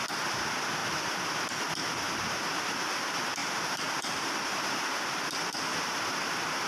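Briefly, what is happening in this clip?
Hammer blows ringing on a steel punch against the hub of a Linde R16 reach truck's load wheel, knocking it loose during a wheel change. A few single strikes come first.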